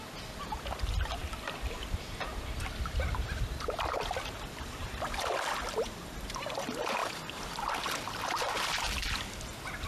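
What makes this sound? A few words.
fish splashing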